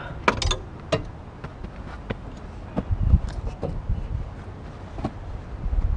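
A few sharp clicks and light knocks, several in the first second and single ones later, with some soft low thumps: hands and objects knocking against the car's front end as it is worked on.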